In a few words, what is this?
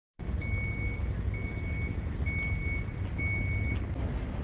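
reversing alarm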